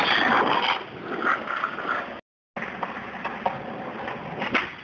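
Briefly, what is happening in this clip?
Skateboard wheels rolling on asphalt.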